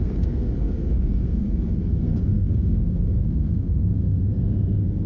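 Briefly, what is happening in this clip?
Inside the cabin.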